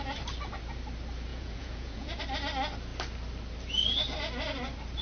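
Goats bleating: three quavering calls, about two seconds apart.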